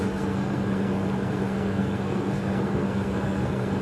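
A steady low electric hum over an even hiss of room background noise, unchanging throughout.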